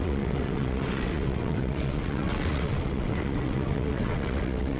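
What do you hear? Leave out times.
Paris Métro MF 77 steel-wheeled train approaching and running into an underground station: a steady rumble of steel wheels on the rails.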